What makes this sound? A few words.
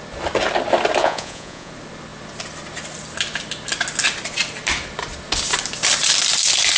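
card pack wrapper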